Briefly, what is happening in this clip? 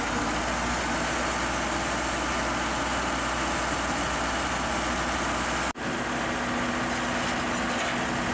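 Heavy diesel engine idling steadily.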